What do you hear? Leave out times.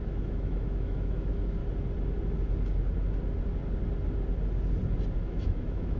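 Steady low rumble of a car's cabin in slow traffic.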